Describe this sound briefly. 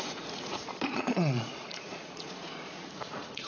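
Close-miked chewing and mouth sounds of someone eating seafood, with paper napkin rustling as hands are wiped.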